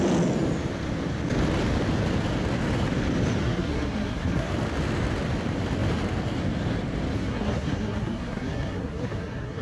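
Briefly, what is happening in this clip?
Yamaha R15 V4's single-cylinder engine running flat out in top gear at around 140–150 km/h, under heavy wind rush on the microphone.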